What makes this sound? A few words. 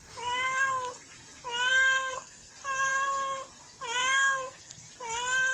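cat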